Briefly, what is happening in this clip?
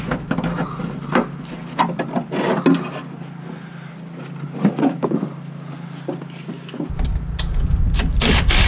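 A plastic fender liner being worked out of a truck's wheel well by hand: scattered clicks, knocks and rubbing of plastic on metal.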